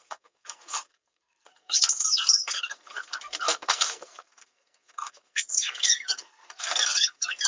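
Plastic chairs scraping and squeaking across a hard floor in several bursts as children push them along, with a few high squeals from the chair legs.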